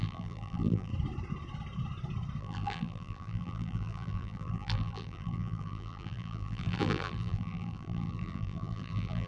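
Low steady rumble of a small boat's engine running, with water slapping against the hull a few times.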